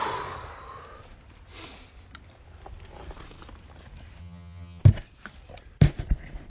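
Climbing noises close to a head-mounted camera: a short rushing noise that fades over about a second, then sharp knocks about five seconds in, a quick run of them a second later, and one more near the end.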